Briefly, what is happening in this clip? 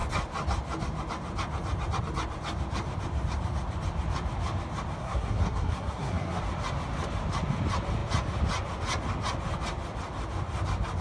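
Plastic scraper scratching in quick, short, repeated strokes across a stainless steel sheet, peeling off sun-baked protective film.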